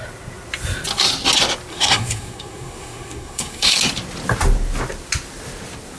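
A handful of short, soft rustles and light knocks, the loudest about three and a half seconds in, from a person shifting and moving about on a mattress.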